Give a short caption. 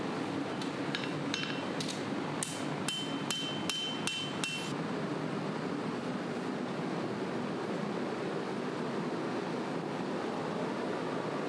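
A hammer striking the hot 80CrV2 steel of a chef's knife blade.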